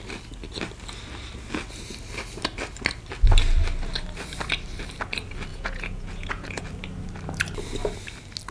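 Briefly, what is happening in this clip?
Close-miked eating: chewing and biting with frequent crisp crunches and wet mouth sounds.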